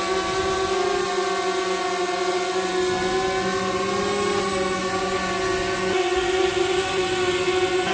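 DJI Spark quadcopter's propellers whining faintly and steadily as it flies itself back in return-to-home, a little louder near the end.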